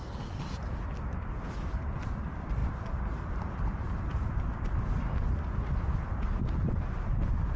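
Wind buffeting the camera's microphone: a low, uneven rumble.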